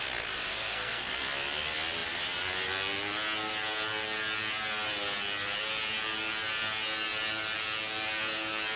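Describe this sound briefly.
3-million-volt Tesla coil firing: high-voltage arcs breaking down the air in a loud, continuous buzzing crackle.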